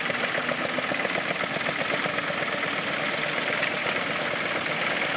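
Fordson Dexta tractor's three-cylinder diesel engine running steadily under load while it pulls a plough, with an even rapid beat.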